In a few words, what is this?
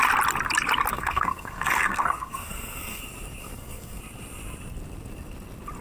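scuba bubbles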